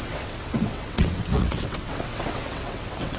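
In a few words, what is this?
footsteps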